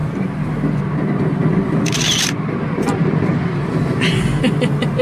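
Steady engine and road noise inside a moving car, heard from the cabin. A brief hissing rustle comes about two seconds in, and a sharp click a second later.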